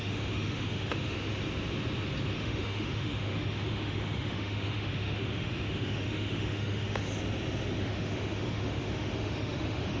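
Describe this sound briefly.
Fokker turboprop's engine and propeller heard from inside the passenger cabin during landing.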